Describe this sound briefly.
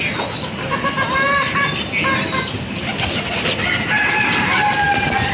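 Domestic chickens clucking and calling.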